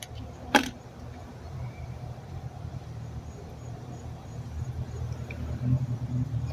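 A lighter clicks, sharply, about half a second in, as it lights a small clump of homemade alcohol-and-diatomaceous-earth fire gel. A faint low rumble follows while the gel burns.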